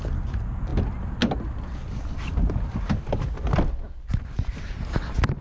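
Low, steady rumble of a car's cabin, with a string of sharp knocks and clicks from a handheld camera being fumbled and swung about.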